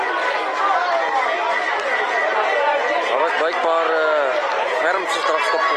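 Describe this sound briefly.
Several people talking and calling out at once, overlapping voices with no single clear speaker, over a faint steady high tone.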